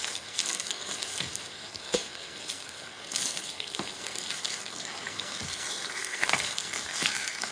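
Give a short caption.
Wet mud being mixed and kneaded by hand on the ground: watery squelching with a steady trickle and scattered short wet slaps and clicks.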